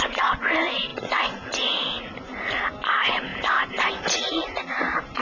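A person whispering in short breathy phrases, with no voiced tone.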